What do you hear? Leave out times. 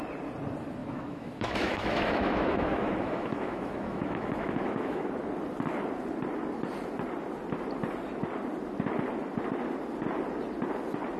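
Fireworks display.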